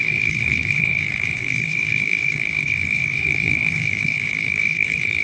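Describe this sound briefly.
Frogs calling in a night chorus: a steady high-pitched chorus that never lets up.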